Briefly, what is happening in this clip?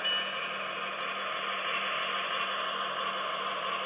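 QSI sound decoder in a Proto 2000 HO-scale RS27 model diesel locomotive plays a steady ALCO diesel engine running sound through its small speaker.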